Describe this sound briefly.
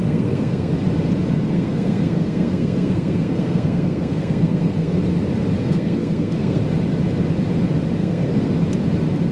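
Cabin noise of a Boeing 737-800 on approach, heard from a window seat beside the wing: the steady low rumble of its CFM56-7B turbofan engines and the airflow.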